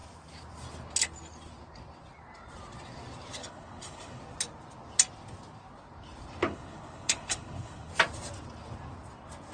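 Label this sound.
hand tools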